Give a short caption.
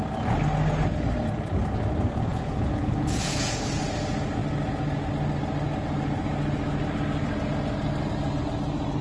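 1986 Volvo garbage truck's diesel engine idling steadily.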